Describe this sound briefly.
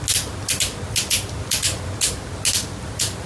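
Ellis Faas Hot Lips lip pen being twisted to push the colour up to its sponge tip for the first time.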